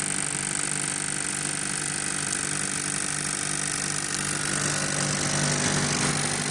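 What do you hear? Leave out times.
MEP-804B 15 kW military diesel generator set, its Yanmar four-cylinder diesel engine running steadily at constant speed with an even hum.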